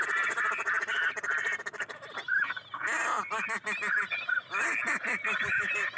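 A chorus of ducks quacking and calling, many short calls overlapping without a break.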